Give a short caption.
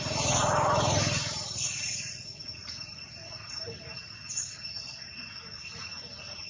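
Insects droning steadily in the background with a thin, high-pitched hum.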